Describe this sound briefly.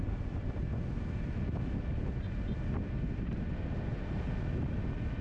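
Wind rushing over a GoPro microphone while riding a Kaabo Mantis King GT dual-motor electric scooter at speed.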